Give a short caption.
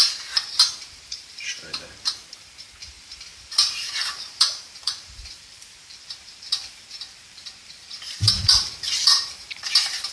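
A utensil stirring melting chocolate in a stainless-steel bowl set over a pot, tapping and clinking against the metal in irregular clicks.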